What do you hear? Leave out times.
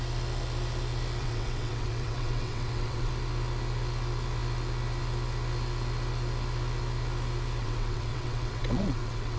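Carrier heat pump outdoor unit running, heard up close: a steady low compressor hum with the condenser fan running alongside.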